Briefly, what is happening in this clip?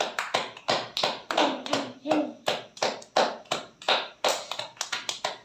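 Roti dough being patted flat by hand.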